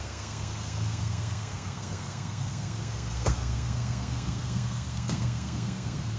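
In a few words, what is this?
commuter train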